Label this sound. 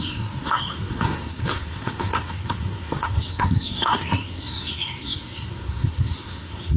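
steel bowl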